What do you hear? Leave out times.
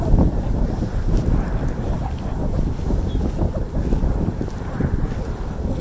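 Wind buffeting a phone microphone in gusts, with footsteps crunching on a gravel path.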